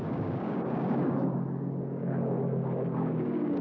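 A propeller aircraft's piston engine drones over a rushing noise, its steady pitched hum coming in about one and a half seconds in and fading just before the end.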